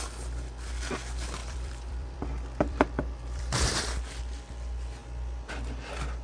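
Bubble wrap rustling and crinkling as an aluminium-cased signal generator is pulled out of it, with a few sharp knocks and clicks of the metal unit being set down and handled on a wooden table. A steady low hum runs underneath.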